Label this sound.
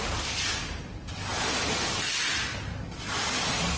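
rug scraping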